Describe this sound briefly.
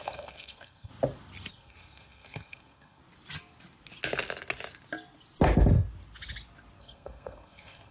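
Irregular clinks and knocks of kitchenware: metal and glass bowls and a spoon, and items set down on a wooden chopping board.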